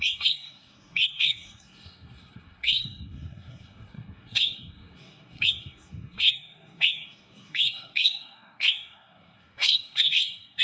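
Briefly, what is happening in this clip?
Javan myna calling.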